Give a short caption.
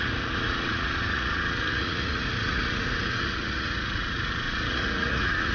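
ATV engine running while riding, heard close on board, its pitch rising and falling a little with the throttle over a steady hiss.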